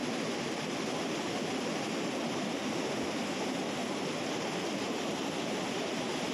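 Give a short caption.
Steady rushing water, an even loud hiss with no breaks.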